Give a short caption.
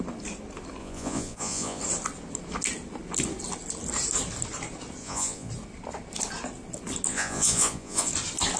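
Mouth sounds of eating skin curry with rice by hand: steady chewing with many small clicks of biting.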